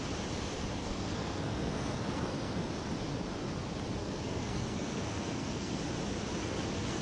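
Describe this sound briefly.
Ocean surf washing over and around shoreline rocks: a steady, unbroken rush of white water.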